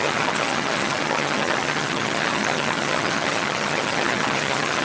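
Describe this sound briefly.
Small mountain stream (Wildbach) rushing and splashing down a cascade of mossy rocks, filmed close to the water: a steady, unbroken rush of water.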